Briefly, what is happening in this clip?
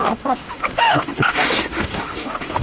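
A flock of domestic chickens clucking, many short calls overlapping.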